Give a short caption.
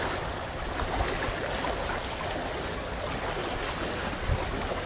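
Steady wash of sea water, with a few faint, brief clicks of handling as a hook is worked out of a caught fish's mouth.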